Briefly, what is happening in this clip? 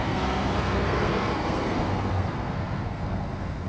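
Heavy lorries and cars driving past in a steady stream of road traffic.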